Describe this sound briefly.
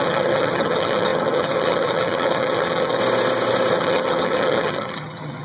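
Bernina Record 830 sewing machine running steadily, stitching through cloth, with a steady motor hum under the rattle of the needle mechanism.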